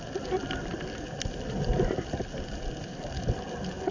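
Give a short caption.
Underwater ambience picked up by a dive camera in its housing: a steady hiss with a constant crackle of small clicks and pops, and a few louder knocks.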